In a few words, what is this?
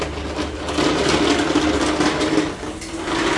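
toy vacuum cleaner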